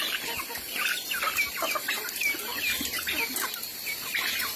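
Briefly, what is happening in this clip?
A flock of chickens, black Kadaknath birds among them, clucking while feeding.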